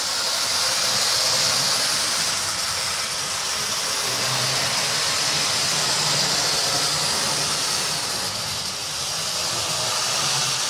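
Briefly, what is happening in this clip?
HO-scale model train running on sectional track: the locomotive's small electric motor whirring and the wheels of the locomotive and freight cars rattling over the rails. The sound is steady, swelling and easing gently as the train goes around the oval.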